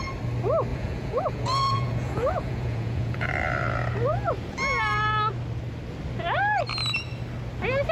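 A gull calling: a string of short rising-and-falling cries, roughly one a second, with a quicker run of notes near the end. A low steady hum runs underneath.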